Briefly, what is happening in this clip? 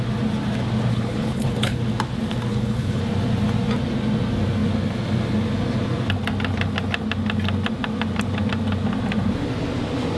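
A steady machine motor hum runs throughout, with a few sharp clicks.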